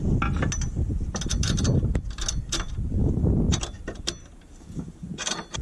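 Ratchet wrench clicking in several short runs as the bolts clamping a solar-panel mounting rail to a roof hook are tightened, over a low rumble that fades about two-thirds of the way through.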